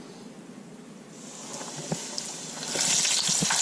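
A battered soft-shell blue crab going into the hot oil of an electric deep fryer. The oil starts to sizzle about a second in and grows to a loud frying hiss near the end, with a few sharp clicks.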